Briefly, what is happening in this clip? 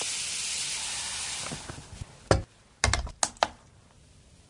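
Close-up kitchen sounds of preparing chocolate: a Meiji Black chocolate bar handled and broken, a chef's knife chopping chocolate on a board, and a wire whisk stirring cocoa powder in a stainless steel saucepan.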